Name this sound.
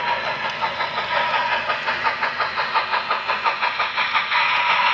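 steam locomotive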